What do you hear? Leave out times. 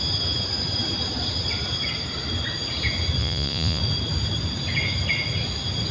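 Insects droning steadily at a high pitch.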